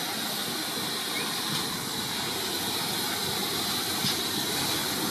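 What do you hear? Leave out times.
Steam hissing steadily from a standing GWR 2-6-2T prairie tank locomotive, with a few brief sharp clicks.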